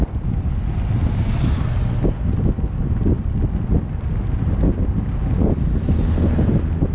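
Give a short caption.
Wind buffeting an action camera's microphone on a fast downhill footbike ride: a loud, steady low rumble broken by frequent short knocks.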